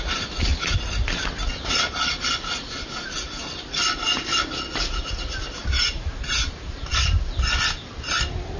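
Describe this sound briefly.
Bark being scraped off freshly cut medicinal-plant stems in repeated rasping strokes.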